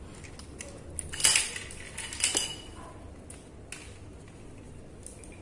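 Light clicks and clinks of hands working wires and small hand tools on a plastic 15 A wall socket. A louder clatter comes about a second in, and another about two seconds in.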